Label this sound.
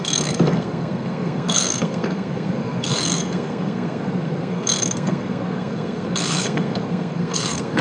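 ratchet wrench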